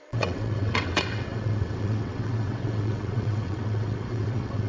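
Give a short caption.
Tomato-and-tuna stew simmering in a frying pan, bubbling loudly.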